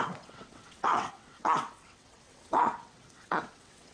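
Chihuahua barking: about six short barks spaced half a second to a second apart.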